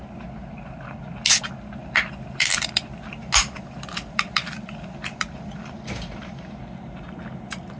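Aluminium drink can being opened by hand: sharp metallic clicks and a short hiss as the pull tab cracks the seal and is bent back, loudest between about one and a half and three and a half seconds in, then a few fainter ticks.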